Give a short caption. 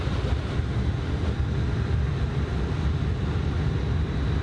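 Steady low rumble inside an Airbus A320 cockpit on the ground after landing, from the engines at idle and the airliner rolling along the runway or taxiway.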